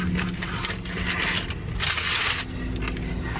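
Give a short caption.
Eating fast food in a car: chewing and mouth sounds with the crinkle and rustle of food wrappers, in many short clicks and crackles, over a low steady hum in the car cabin.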